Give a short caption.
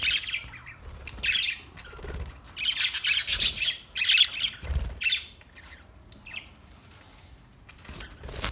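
A flock of budgerigars chattering and warbling with dense rapid chirps and squawks, rising into louder spells of chatter several times.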